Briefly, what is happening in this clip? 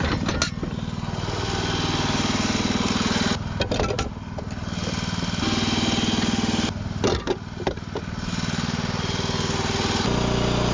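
An engine running.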